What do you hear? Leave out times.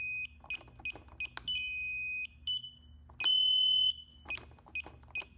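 Brinks BHS 3102 security keypad beeping as its buttons are pressed: a string of short high beeps with faint key clicks, broken by three longer steady tones.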